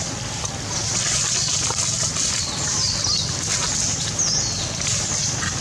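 Outdoor ambience: short high chirps repeating every second or so over a steady low hum, with brief rustling in dry leaf litter.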